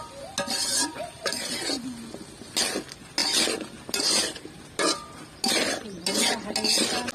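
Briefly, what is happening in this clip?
Hot oil in an iron karai sizzling faintly.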